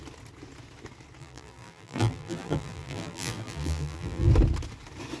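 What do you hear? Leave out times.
Hands handling a brake light switch and working it onto the brake pedal bracket under the dashboard.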